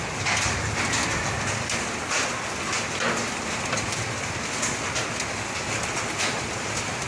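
Volcanic ashfall rain laden with sand and small stones pattering steadily on a roof. Sharp, irregular clacks are heard as individual stones strike it.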